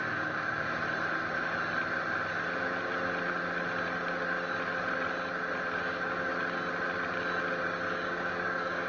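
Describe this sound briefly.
Cabin noise of a Beechcraft Baron B55 in flight: a steady drone of piston engine and propeller. The right engine is shut down and its propeller stops and feathers, leaving the left engine running alone.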